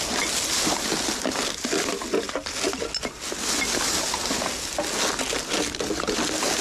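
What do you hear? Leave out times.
Plastic rubbish bag full of litter rustling and crinkling as it is handled, with many sharp crackles from the wrappers and packaging inside.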